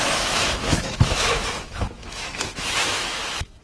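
Cardboard packaging being opened and handled: continuous rustling and scraping with a few knocks. It starts suddenly and stops about half a second before the end.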